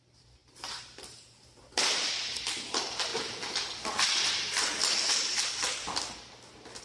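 Roller hockey play resuming: skate wheels rolling and scraping on plastic court tiles with sharp clacks of sticks and puck, starting about one and a half seconds in. A low thud comes near the end.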